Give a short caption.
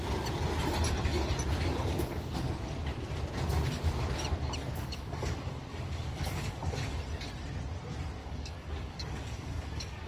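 Double-stack container wagons of a freight train rolling past, a steady low rumble with wheels clicking over rail joints.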